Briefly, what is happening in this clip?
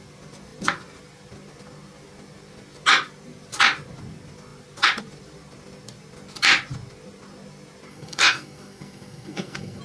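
Kitchen knife cutting broccoli stems into florets on a wooden cutting board.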